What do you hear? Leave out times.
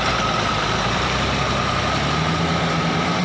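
Diesel coach bus engine running close by.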